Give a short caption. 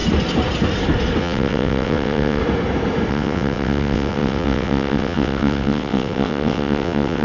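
A train running through the station, its wheels clattering rhythmically over the rail joints.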